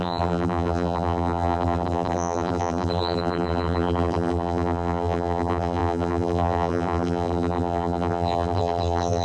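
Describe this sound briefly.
Small birds chirping and trilling now and then over a steady low rumble of distant traffic.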